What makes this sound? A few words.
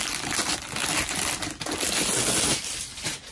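plastic packaging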